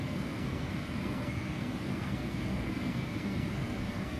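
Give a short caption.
Steady in-flight cabin noise of a Boeing 787-8 airliner on approach: engine and airflow rumble, heaviest in the low end, with a faint high steady tone above it.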